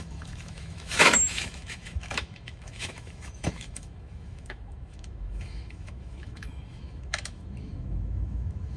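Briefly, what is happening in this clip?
Scattered small metallic clicks and taps from loose parts or tools being handled.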